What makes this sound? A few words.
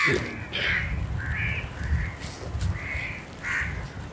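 crow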